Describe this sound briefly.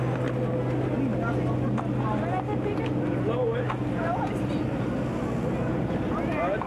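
Indistinct voices of people around, with no clear words, over a steady low hum, and a few light clicks.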